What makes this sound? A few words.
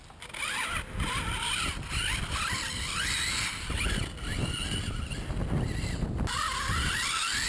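RC car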